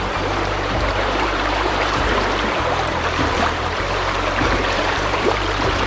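Shallow river water rushing steadily over a rocky riffle, with a low rumble underneath.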